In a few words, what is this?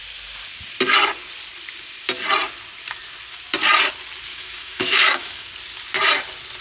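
frying pan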